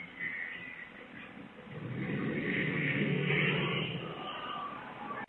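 Pickup truck engine running as the truck pulls into a driveway, faint and muffled through a doorbell camera's microphone; it rises about one and a half seconds in and fades again before the end.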